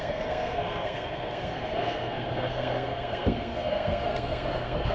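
Boat engine running steadily, with a sharp tap about three and a half seconds in.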